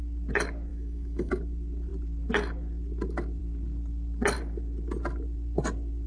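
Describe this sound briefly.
Browning cloth belt loader worked by hand, its mechanism clacking as each cartridge is pushed into the cloth belt.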